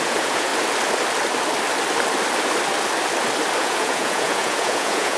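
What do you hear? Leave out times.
Shallow rocky stream rushing over boulders as whitewater: a steady, even rush of running water, mostly high with little deep rumble.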